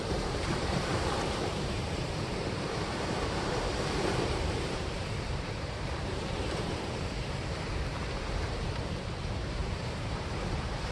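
Steady rush of turbulent white water pouring out below a dam spillway, an even unbroken noise.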